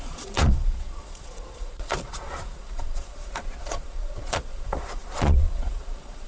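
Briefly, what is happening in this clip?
Jaguar car's interior fittings being handled: a run of sharp plastic clicks and knocks from controls and storage lids being worked.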